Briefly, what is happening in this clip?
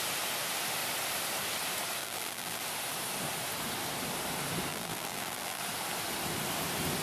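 Heavy rain pouring down in a thunderstorm, a steady dense hiss.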